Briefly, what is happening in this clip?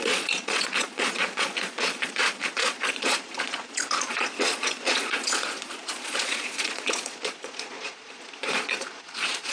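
Close-up eating sounds of cream-filled donuts with whipped cream: soft biting and wet chewing, made up of many small sticky mouth clicks. The sound drops out briefly a few times.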